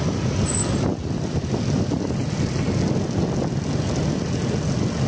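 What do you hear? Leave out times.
Motorcycle engine running steadily while riding in traffic, with road noise.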